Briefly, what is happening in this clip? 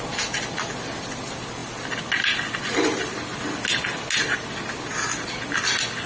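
Plastic parts of an LED ceiling light being handled and fitted together: quick small clicks and scrapes as a white plastic spacer is worked into the acrylic frame.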